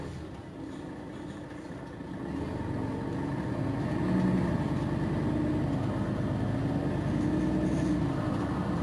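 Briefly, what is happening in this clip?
Mercedes-Benz Citaro G C2 articulated bus idling at a standstill, its engine running steadily under a steady high whine.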